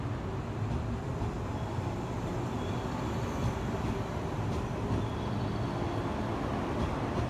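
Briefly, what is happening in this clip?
JNR Series 103 electric multiple unit pulling out of the platform, its cars rumbling past on the rails.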